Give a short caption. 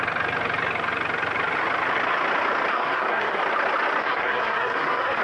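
Crawler tractor running as it drives up.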